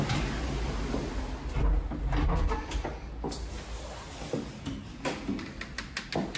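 A door latch clicks sharply at the start, then a couple of dull thuds and scattered light knocks and clicks follow, typical of footsteps and door handling while walking across a hard slate-floored hallway.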